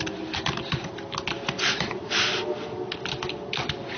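Typing on a computer keyboard: a quiet string of separate key clicks, with the loudest keystrokes about two seconds in and near the end.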